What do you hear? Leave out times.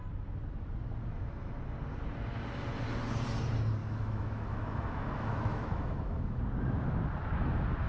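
Steady low rumble of a car driving slowly through town traffic.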